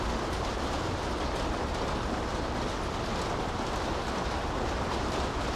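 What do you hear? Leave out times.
Steady rain falling on a city street: an even hiss of drops with a low rumble underneath.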